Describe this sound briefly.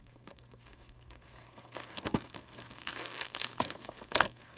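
Plastic shrink wrap being crinkled and torn off a Blu-ray case.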